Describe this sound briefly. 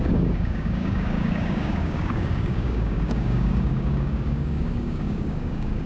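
Road traffic heard from a moving bicycle on wet streets, over a steady low noise of wind on the microphone.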